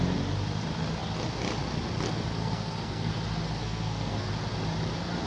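Motorcycle engine running at a steady cruising speed, with wind noise over the microphone.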